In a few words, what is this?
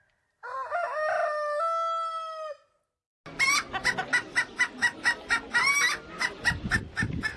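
chicken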